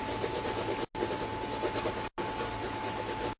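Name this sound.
coloured pencil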